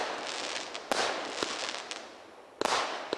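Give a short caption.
The Big Bang 'Triada' (TB 66) fireworks cake firing its shots in quick succession.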